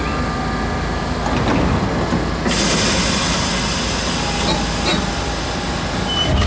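R32 subway train at a station. A steady hum, then a loud hiss of air about three seconds in as the brakes release. Near the end come low rumbles and clunks as the train starts to move, with the faint rising whine of its traction motors.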